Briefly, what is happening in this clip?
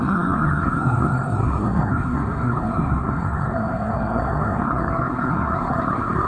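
The fire truck's 8.3-litre Cummins diesel engine idling steadily, with a higher whine over the rumble that comes and goes.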